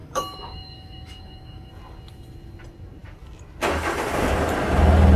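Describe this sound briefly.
Light metallic clicks and clinks as a motorcycle's front brake caliper and pads are handled, with one ringing clink of a metal part.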